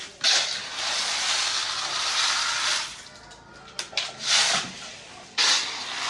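Wet beans and water poured from a plastic bowl into a large aluminium cooking pot of water, splashing. There are two long pours, each starting suddenly, and a shorter splash between them as the bowl is refilled in the basin.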